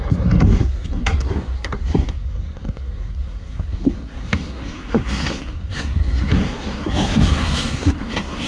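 A wooden-framed cabin window being handled and opened: scattered clicks and knocks from the latch and frame, with a heavier thump about half a second in. Near the end comes a hiss of rushing noise lasting about two seconds.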